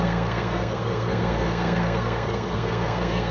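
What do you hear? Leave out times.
Electric cement mixer running steadily with a low hum, its drum tumbling a load of dry dirt that is being heated and mixed with trap wax.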